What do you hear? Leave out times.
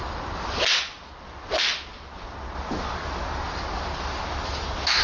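Pitching wedge swung through punch shots.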